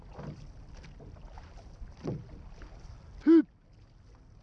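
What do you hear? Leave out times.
Six-person outrigger canoe under way: paddle strokes in the water and water rushing along the hull, with wind on the microphone.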